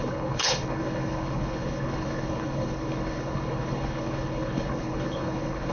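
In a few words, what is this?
solenoid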